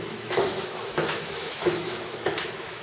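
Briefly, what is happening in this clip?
Footsteps climbing brick stairs.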